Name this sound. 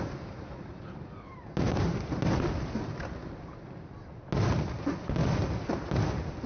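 fireworks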